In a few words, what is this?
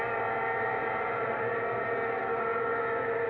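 boat engine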